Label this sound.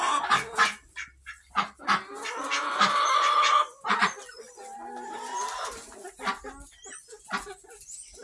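chicken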